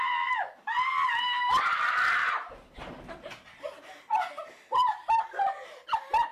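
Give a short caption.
Children shrieking and screaming with laughter while play-wrestling.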